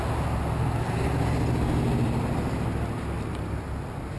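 Car traffic on a town street, with a vehicle going by that swells to its loudest about one and a half seconds in and then fades.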